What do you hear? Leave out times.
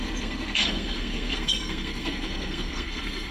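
Heavy machinery diesel engines running steadily in the distance.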